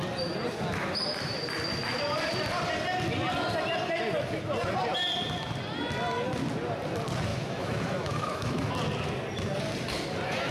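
Children's voices calling and shouting over each other in a sports hall, with a basketball bouncing on the court floor.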